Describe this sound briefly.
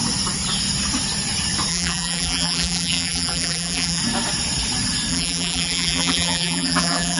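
Steady, high-pitched chorus of insects.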